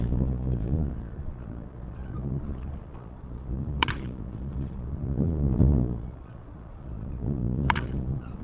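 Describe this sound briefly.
A baseball bat hitting pitched balls.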